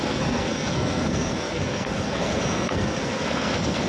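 Steady wind rushing on the microphone, with a few faint clicks.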